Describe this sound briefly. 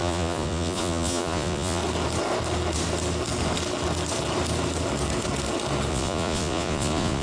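Stick-welding arc of a giant 3/4-inch Comet F25 electrode burning at 1000 amps DC: a loud, steady crackle and hiss, thick with sharp pops, as the rod is dragged slowly along the plate.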